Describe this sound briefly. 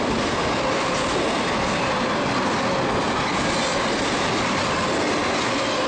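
Double-stack intermodal freight train rolling past at close range: loud, steady noise of steel wheels on the rails as the container cars go by.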